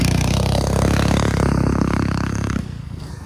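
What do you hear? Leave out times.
Off-road go-kart's small engine running as the kart is driven around.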